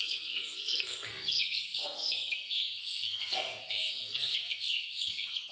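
A brood of Aseel chicks, about 20 days old, peeping without pause: many short, falling chirps overlapping one another.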